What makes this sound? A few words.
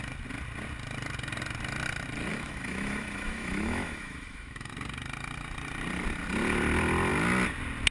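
dirt bike engine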